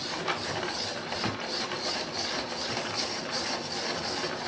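Westcott iPoint Titanium Bonded hand-crank pencil sharpener being cranked, its titanium-bonded cutter shaving a wooden No. 2 pencil: a steady grinding rasp with an even pulse. It starts just after the beginning and stops near the end.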